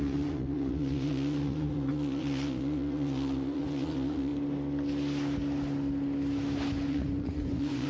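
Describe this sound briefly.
An engine running steadily at a constant speed, with wind buffeting the microphone in irregular gusts.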